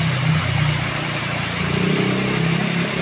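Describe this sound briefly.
Steady rush of water at a small cascade.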